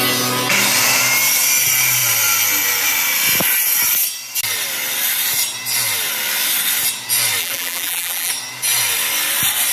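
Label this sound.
circular saw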